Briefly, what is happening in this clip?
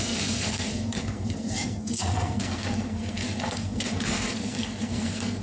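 Water boiling in a stainless steel pot on a gas hob: a steady hiss with many small irregular clicks and taps, as dry spaghetti is handled and put into the pot.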